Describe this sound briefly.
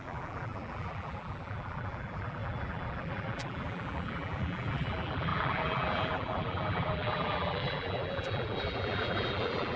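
Boeing 777F freighter's twin GE90 turbofans on landing approach, passing low overhead.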